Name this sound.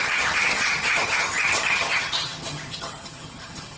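clapping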